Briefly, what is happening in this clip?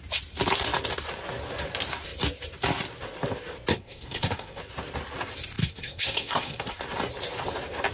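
Dyed gym chalk blocks crushed and broken apart in the hands: irregular dry crunches and sharp snaps, with the crumbled chalk crackling between them.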